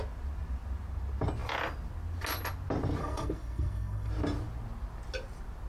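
Metal clinking and knocking as a steel motorcycle fork tube and tools are handled and set down on a wooden workbench: a handful of separate sharp clinks between about one and a half and four and a half seconds in, one of them a little drawn out.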